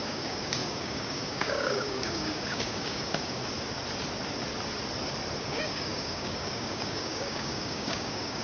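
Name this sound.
insects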